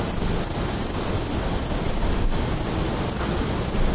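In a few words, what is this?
cricket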